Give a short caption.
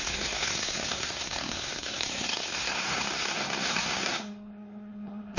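MIG welder crackling as it lays beads on steel: two short tacks.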